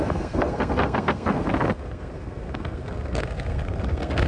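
Wind rushing and buffeting against the phone's microphone from a moving car, in irregular gusts over low road rumble. The sound drops abruptly about two seconds in, where the footage cuts, then the gusts build again.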